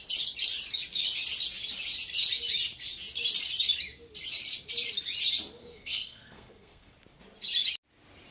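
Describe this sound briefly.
Dense, high-pitched chattering of a mixed aviary flock that includes free-flying African lovebirds.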